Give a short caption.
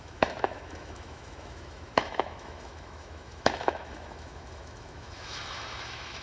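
Fireworks going off.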